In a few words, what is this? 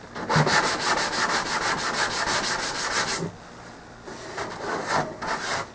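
sanding pad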